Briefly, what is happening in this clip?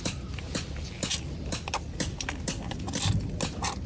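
Hot oil crackling and popping in a cast-iron skillet as small pieces of food are dropped in: irregular sharp spits.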